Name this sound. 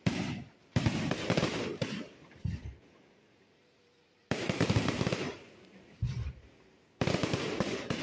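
fireworks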